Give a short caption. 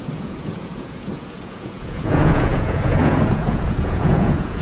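Thunderstorm.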